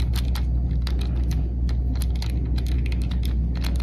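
Light, irregular clicks, several a second, from fingers and a small screwdriver working on a plastic car key fob as it is put back together.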